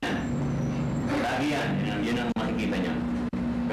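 Voices talking over a steady low hum, with the sound cutting out briefly three times.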